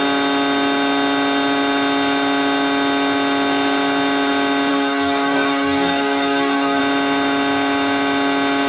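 Steady electric hum at a fixed pitch, unchanging throughout.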